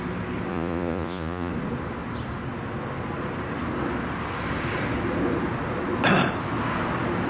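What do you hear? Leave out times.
Outdoor ambience.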